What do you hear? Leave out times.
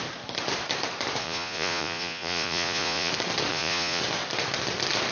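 A long string of firecrackers bursting on the street in rapid, unbroken succession, a dense crackle of bangs.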